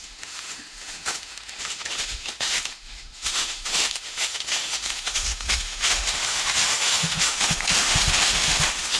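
Footsteps and goats' hooves crunching and rustling through dry fallen leaves, an irregular crackle that grows louder in the second half.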